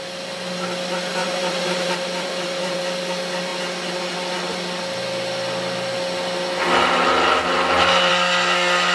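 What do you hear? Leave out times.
CNC 3018 Pro Max router's milling motor running steadily while a 30-degree V-bit cuts a relief into beech wood.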